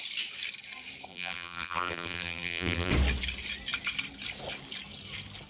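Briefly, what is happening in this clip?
Kerosene poured in a steady stream from a plastic bottle into a glass dish, splashing and trickling.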